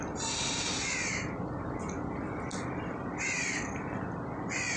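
Crows cawing faintly, a short series of harsh caws about a second or so apart.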